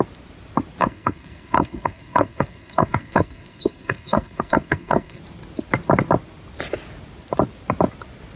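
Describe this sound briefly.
Hands slapping and patting a ball of raw ground beef into a burger patty.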